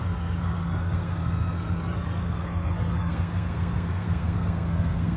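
Steady low engine drone, like a diesel idling, under a haze of traffic noise. Near the end, wind buffets the microphone.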